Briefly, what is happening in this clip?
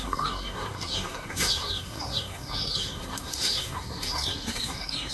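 Chicks peeping.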